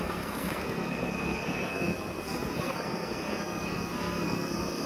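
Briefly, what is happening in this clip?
Motorcycle engine running steadily at road speed, mixed with a continuous rush of wind noise.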